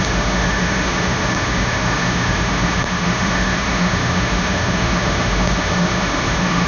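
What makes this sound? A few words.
machined parts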